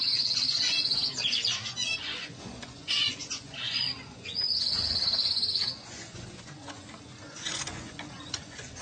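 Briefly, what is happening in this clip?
Zebra finches chirping and calling.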